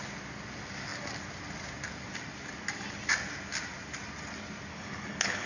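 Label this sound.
electric train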